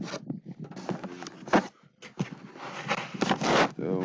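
Rubbing and scraping on the microphone of a handheld camera as it is turned: irregular rustling, a sharp knock a little under halfway, and the loudest rush of rustling near the end.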